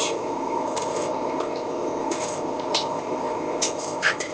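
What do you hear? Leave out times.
Stick (arc) welding on a steel window grille: a steady machine hum under scattered short crackles and clicks.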